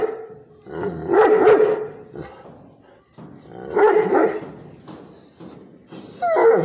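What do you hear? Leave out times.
A dog barking.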